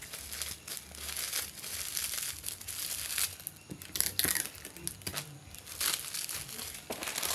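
A small piece of plastic bubble wrap crinkling and crackling as it is folded and wrapped by hand, with irregular sharper crackles.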